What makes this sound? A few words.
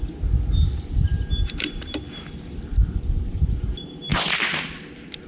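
rifle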